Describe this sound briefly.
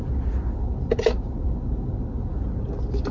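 A plastic scoop and shaker bottle handled during a dry scoop of pre-workout powder and a drink: a few sharp clicks.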